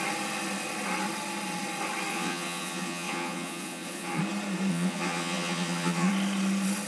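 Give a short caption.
Pressure washer running with a steady motor hum while its water jet hisses against the inside of a top-load washing machine's tub.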